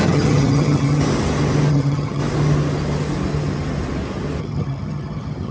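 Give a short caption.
Indian Railways LHB coaches rolling slowly past close by, with a steady rumble from wheels on the track.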